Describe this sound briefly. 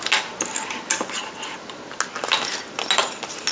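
Stiff clear plastic sheets being handled and lined up against each other, giving a few light, irregular clicks and crinkles.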